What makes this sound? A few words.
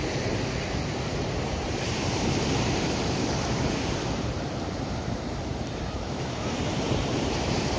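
ocean waves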